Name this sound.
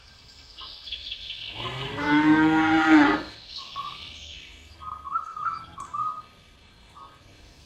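cow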